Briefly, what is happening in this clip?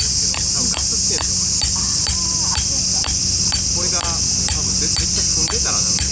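A hammer driving a metal tent peg into hard, dry ground.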